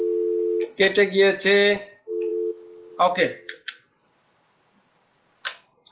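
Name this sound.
telephone tone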